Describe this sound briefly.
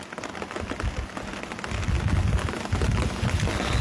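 Rain coming down hard, its drops making many sharp ticks close to the microphone, with low rumbling on the microphone.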